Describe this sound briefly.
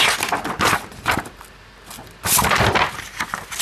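Cardboard box and paper sheets being handled on a wooden table: an irregular run of thunks, rustles and scrapes as the box is opened and the instruction sheets and printed card sheets are taken out and laid down.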